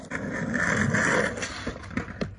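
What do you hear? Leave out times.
Skateboard wheels rolling over a concrete skatepark surface, swelling and fading.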